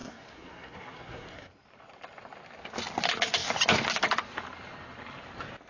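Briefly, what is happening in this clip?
A car tyre rolling slowly over small plastic objects on rough asphalt and crushing them.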